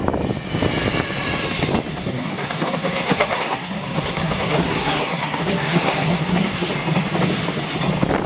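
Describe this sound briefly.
A long freight train of container wagons passing at speed, close by, with a continuous rumble of wheels on rails.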